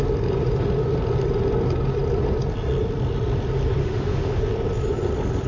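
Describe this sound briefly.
Steady wind rush and tyre roar while a road bike rolls along wet tarmac, picked up by an action camera mounted on the bike.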